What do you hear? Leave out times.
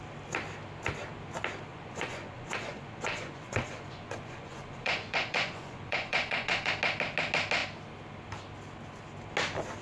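Kitchen knife chopping onion on a cutting board.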